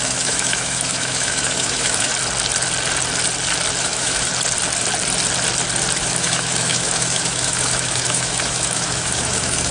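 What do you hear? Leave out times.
Cornmeal-battered crappie nuggets deep-frying in a pot of hot oil: a steady sizzle full of fine crackles, over a steady low hum.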